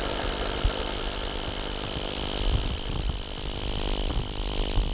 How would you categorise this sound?
Sound effects > Other